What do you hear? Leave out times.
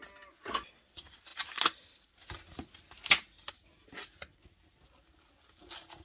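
Split firewood clacking and knocking as it is handled at a tandir clay oven, with the brushwood kindling fire inside crackling.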